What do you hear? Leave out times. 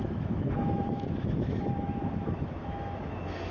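A small motorboat's engine running as it passes close by, mixed with wind on the microphone.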